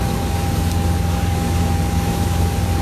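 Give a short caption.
Motorboat engine running steadily under load while towing tubes, with the rush of churning wake water. A steady thin whine sits on top of the engine's hum.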